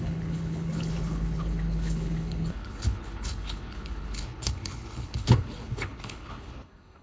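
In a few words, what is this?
water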